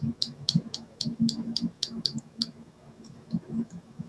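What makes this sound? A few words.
computer mouse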